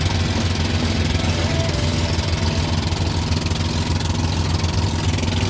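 Outrigger motorboat's engine running steadily under way, a constant low drone.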